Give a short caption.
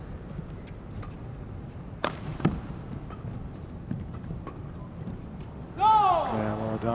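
Steady indoor arena hum between badminton points, with light racket strikes on a shuttlecock during a short rally.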